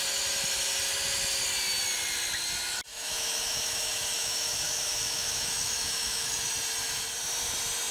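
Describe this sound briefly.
VEVOR MD40 1100 W magnetic drill motor running steadily as a 10 mm twist drill bores through a metal plate about 5 mm thick.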